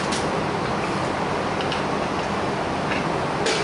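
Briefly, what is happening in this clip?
About eight sharp taps and knocks scattered through the stretch, from a hammer striking a VW 1600 engine case to break the seal between its halves, over a steady background hum.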